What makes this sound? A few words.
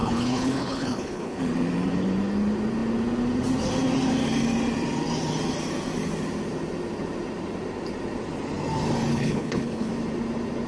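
truck engine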